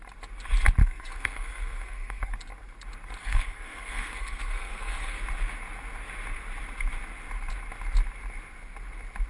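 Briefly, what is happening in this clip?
Mountain bike riding fast down a dirt trail, heard from a helmet camera: wind buffeting the microphone over the rattle of the bike, with a couple of sharp knocks as it hits bumps.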